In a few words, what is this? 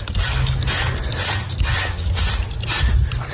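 spray bottle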